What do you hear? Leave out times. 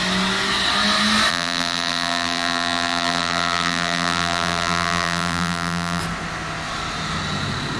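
Runaway diesel car engine running uncontrolled, its revs surging up and falling back in two long slow swells. The engine is feeding on its own oil and will race until it runs out of oil.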